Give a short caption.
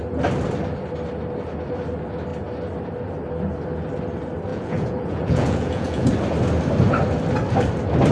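Inside a MAZ-105 articulated city bus under way: steady engine and road noise with a constant whine running underneath.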